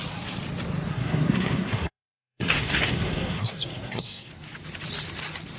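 Baby macaque squealing: several short high-pitched squeals about halfway through, then one long high squeal near the end.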